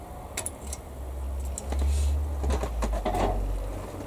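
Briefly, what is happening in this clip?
A few sharp clicks of plastic model-kit parts being snipped from the sprue with side cutters and handled on the workbench.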